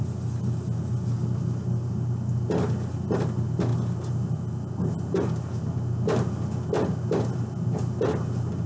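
Dry-erase marker tapping and scratching on a whiteboard in short separate strokes, over a steady low hum. A sharper knock near the end as the marker is set down on the board's tray.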